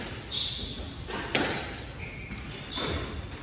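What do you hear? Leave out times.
Squash rally.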